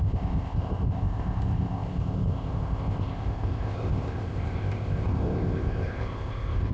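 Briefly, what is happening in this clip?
Engine of a slow-moving vehicle running steadily, its pitch drifting slowly up and down, with heavy wind rumble on the microphone.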